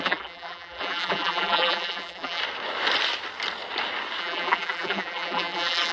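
Dry brush and stems swishing and rustling against a person moving quickly through them, in irregular swells every second or so, with small twigs cracking now and then.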